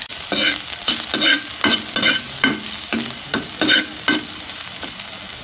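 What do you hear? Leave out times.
Diced onion and sliced bologna sizzling in oil in a metal wok, with a spoon and spatula clinking and scraping against the pan as they are stirred. The first stretch has many sharp clinks.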